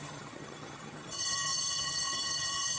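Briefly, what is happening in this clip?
Bread sandwich toasting in ghee on a hot tava over a gas burner on high flame, with a steady hiss.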